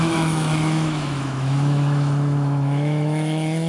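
Engine of a classic Lada sedan running hard as it slides sideways on an ice track; the revs dip about a second in, then climb steadily.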